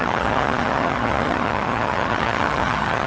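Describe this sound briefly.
2007 Komatsu WA320 wheel loader's diesel engine running steadily on a cold morning start.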